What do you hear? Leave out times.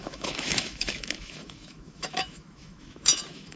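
Rustling and crinkling of clothing and gear being handled, in irregular bursts as a person shifts while sitting on a forest floor.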